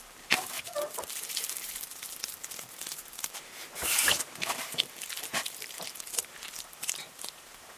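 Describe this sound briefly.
Hands shaping minced-meat cutlets, with soft wet squishes and slaps of the mince between the palms in irregular bursts.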